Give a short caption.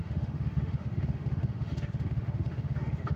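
An old motorcycle's engine running at low riding speed with a rapid low pulse.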